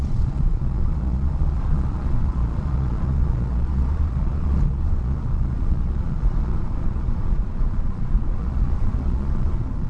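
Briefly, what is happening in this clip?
A car driving, heard from inside the cabin: a steady low rumble of engine and tyres.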